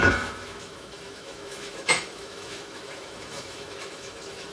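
Stainless steel cookware clanking as a wooden spoon stirs stew in a pot on a gas hob: a ringing clank at the start and a single sharp click about two seconds in, over a faint steady hum.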